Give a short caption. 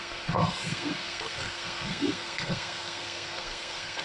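Wooden spoon stirring chunks of vegetables in a metal pressure cooker.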